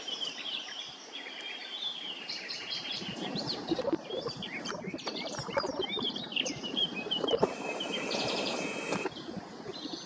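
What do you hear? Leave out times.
Small birds chirping and trilling over a steady outdoor background hiss.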